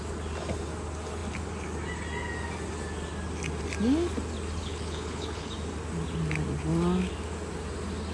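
Honeybees buzzing around an open hive as a steady hum. Twice a bee comes louder and briefly sweeps in pitch, about four and seven seconds in.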